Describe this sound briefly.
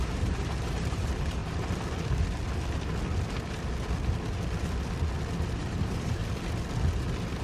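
Steady low rumble inside a moving car's cabin on a rain-soaked road: tyre and road noise on the wet pavement with a hiss of rain and spray over it.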